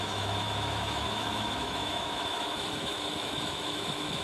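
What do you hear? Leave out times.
Metal lathe running while a carbide tool turns a steel gear shaft.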